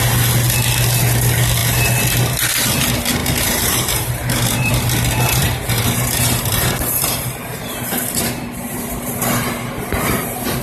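Shopping cart rolling along a supermarket aisle, its wire basket and wheels rattling over a steady low hum. Two sharp clicks stand out, one about two seconds in and one near the end.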